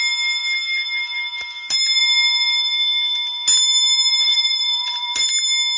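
A single clock bell struck at a slow, even pace, about every two seconds. Each stroke rings on long and fades slowly, with the same set of tones each time. After the stroke just before the start, three more strokes fall about 1.5, 3.5 and 5.1 seconds in.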